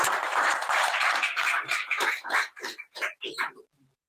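Audience applauding, the dense clapping thinning out to a few scattered claps near the end and then stopping.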